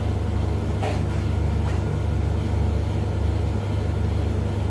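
Steady low electrical hum from a high-voltage flyback transformer driven by an NE555/MOSFET circuit, running a neon-argon discharge in an electrodeless tube. A brief scratchy noise about a second in, and a fainter one near two seconds.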